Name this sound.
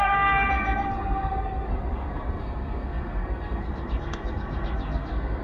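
train horn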